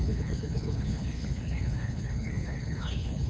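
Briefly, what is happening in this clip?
Tropical dawn chorus: a steady high-pitched insect drone with many short, falling bird calls scattered throughout, over a low, steady rumble.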